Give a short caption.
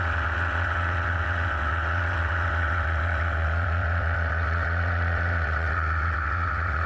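Paramotor engine and propeller running steadily in flight.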